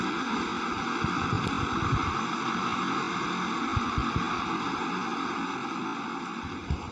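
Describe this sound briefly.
Steady static-like hiss with an electrical hum under it.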